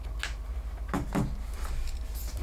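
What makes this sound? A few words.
phone handling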